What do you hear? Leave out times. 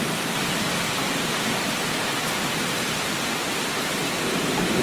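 Steady rain hissing, with low rumbles of thunder swelling up several times.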